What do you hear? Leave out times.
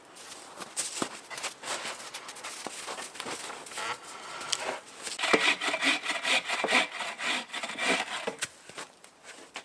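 Hand saw bucking a log into firewood: three bouts of quick, even back-and-forth strokes with short pauses between.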